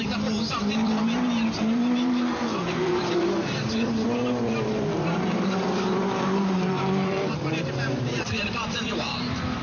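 Several bilcross race cars' engines revving hard on a dirt track, more than one at once, their notes rising and falling and stepping as the cars accelerate and lift.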